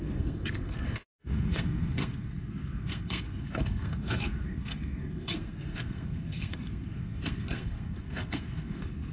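Repeated sharp knocks, about once or twice a second and the loudest about three and a half seconds in, from a long iron digging bar being driven into the soil of a post hole, over a steady low rumble of wind on the microphone. The sound cuts out for a moment near the start.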